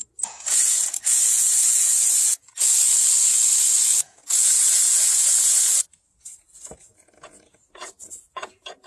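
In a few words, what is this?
electric ratchet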